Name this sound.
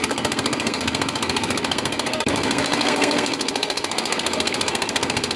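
boat engine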